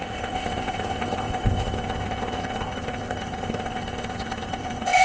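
Electric commuter train standing at a platform with a steady low hum from its equipment. About five seconds in, a short, loud horn blast at one high pitch: the train's signal that it is about to depart.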